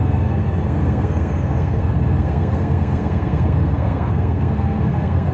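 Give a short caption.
Cabin sound of a 2011 NABI 40-SFW transit bus, its Cummins ISL9 inline-six diesel running at a steady, even pitch, heard from inside the bus. A few faint high squeaks come and go over the hum.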